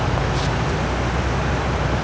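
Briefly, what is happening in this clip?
Steady city street traffic noise: a low rumble of vehicles with a few faint ticks.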